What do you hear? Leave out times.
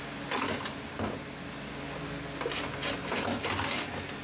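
Steel parts of a 231J transfer case clinking and scraping as its gear assembly and shift fork are worked out of the case half: a string of irregular short knocks and scrapes over a steady low hum.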